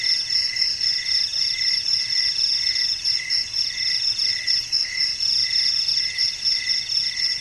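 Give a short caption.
Night chorus of crickets: several fast, pulsing trills at different pitches running together.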